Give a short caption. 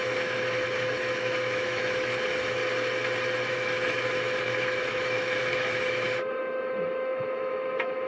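Electric arc welding on steel plate.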